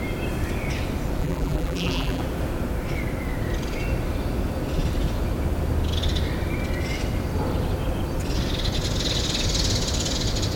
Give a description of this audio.
La Rochelle Saturday morning pré-deconfinement? it runs this morning at 7 a.m. 4 x DPA 4022 dans 2 x CINELA COSI & rycote ORTF . Mix 2000 AETA . edirol R4pro